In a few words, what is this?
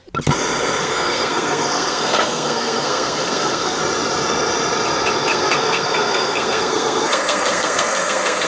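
torch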